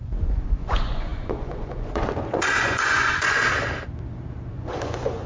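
Fencing blades clashing: a few light taps, then three sharp metallic clashes in quick succession about two and a half seconds in, each ringing briefly, with fainter contacts near the end. A low steady hum runs underneath.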